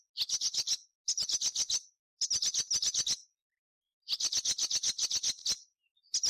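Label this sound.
warbler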